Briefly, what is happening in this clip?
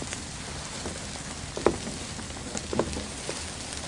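Steaks sizzling on a flat-top griddle: a steady frying hiss with occasional sharp pops and clicks.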